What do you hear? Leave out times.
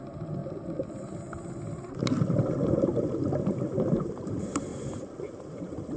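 Scuba breathing heard underwater.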